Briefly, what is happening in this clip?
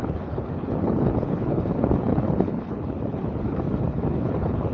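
Wind buffeting an action camera's microphone on a moving bicycle at about 13 mph.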